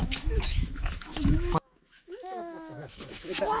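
People's voices, broken by a sudden half-second of silence a little under two seconds in, then resuming.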